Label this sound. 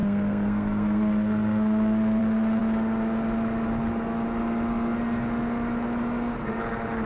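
car engine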